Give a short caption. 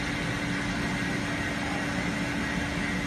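Horizontal metal-cutting band saw running steadily, cutting through a bundle of steel bars for CO2 fire extinguisher cylinders.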